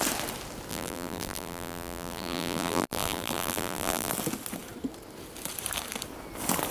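Hedgehogs rustling through dry leaf litter: irregular crackles and clicks that come in clumps at the start, about three and a half seconds in, and again near the end.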